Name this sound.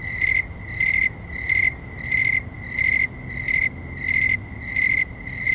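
cricket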